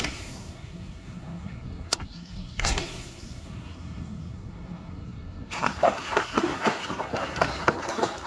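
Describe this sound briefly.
A dog splashing and sloshing through shallow river water.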